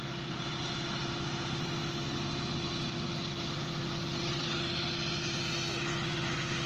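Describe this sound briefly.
Diesel locomotives of an approaching Norfolk Southern freight train: a steady engine drone that grows gradually louder as the train nears.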